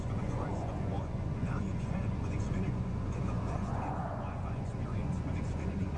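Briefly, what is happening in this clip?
Inside the cab of a 2007 Dodge Ram 3500 pickup under way: steady engine and road drone.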